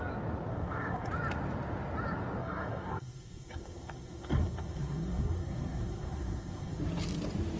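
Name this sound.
thump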